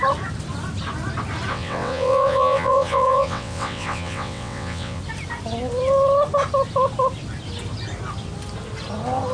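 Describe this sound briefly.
Chickens calling.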